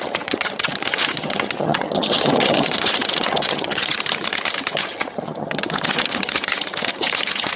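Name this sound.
firework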